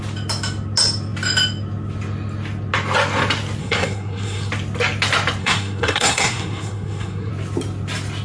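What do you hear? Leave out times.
Metal tongs clacking and scraping against a nonstick frying pan as fettuccine carbonara is stirred and tossed.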